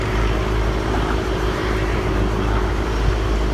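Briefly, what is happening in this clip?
Road traffic passing close by.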